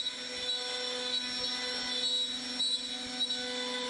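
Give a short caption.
CNC router spindle running at speed with a small bit cutting a groove in a hardwood board. A steady whine rides over a rough cutting noise that grows louder for a moment several times.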